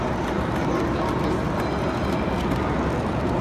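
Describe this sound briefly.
A model train running on layout track.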